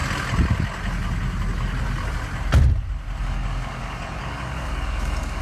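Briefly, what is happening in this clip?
6.0 Power Stroke turbo-diesel V8 of a 2004 Ford F350 idling steadily with a low, even rumble.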